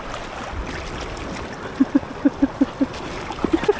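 Shallow glacial river running, then from about halfway a quick run of short, pitched squeaks, four or five a second, that turn higher and come faster near the end.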